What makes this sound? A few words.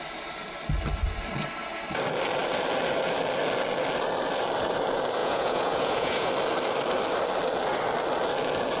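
blowtorch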